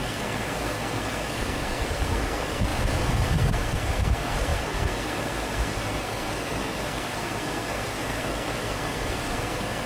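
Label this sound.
room tone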